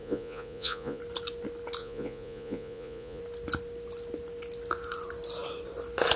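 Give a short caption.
Close mouth sounds of a person eating thick black clay-pot paste.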